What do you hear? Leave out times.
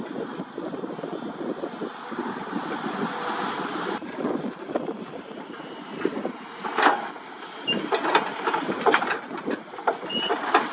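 Sumitomo long-boom excavator running, its hydraulics working a vibratory pile hammer's clamp, with steel sheet piles clanking now and then.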